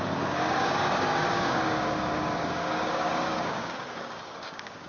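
Nissan Patrol engine revving as the SUV drives up out of slushy snow ruts, rising in pitch in the first second, holding steady, then fading away after about three and a half seconds.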